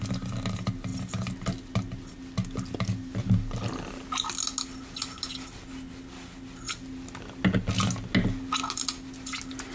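Plastic wash bottle squirting water to rinse solid sodium hydroxide out of a glass beaker into a plastic bottle: soft trickling with scattered light clinks of the glass, over a steady low hum.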